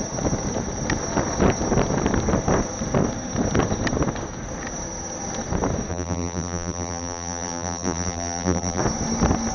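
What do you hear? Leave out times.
Riding noise from an electric unicycle on a pavement path: wind on the camera microphone, many short knocks and rattles from bumps in the surface, and a steady high whine.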